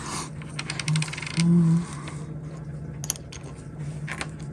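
Small metal clicks and a quick run of fine ticking as a stripped watch main plate is handled in its metal movement holder, with a short low hum, the loudest sound, about one and a half seconds in.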